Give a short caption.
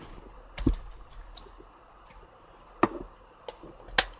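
Plastic clicks and knocks as a Kyocera Samurai Z2 film camera is handled and its back cover is snapped shut over the film.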